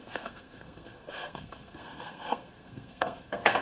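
Cardboard outer sleeve of a Samsung Galaxy Note 8 retail box being slid off the inner box: a series of short scraping rubs of card on card, loudest near the end.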